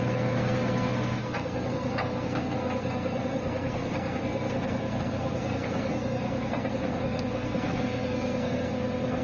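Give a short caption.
New Holland 4010 tractor's diesel engine idling.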